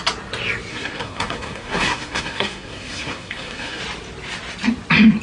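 Close-up eating sounds of instant cup noodles: slurping and chewing, with irregular small clicks of chopsticks and metal spoons against the paper cups, and one short louder sound about five seconds in.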